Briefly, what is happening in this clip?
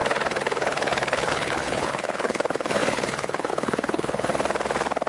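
Airbus AS350 single-engine helicopter flying in and landing, its rotor running steadily the whole time.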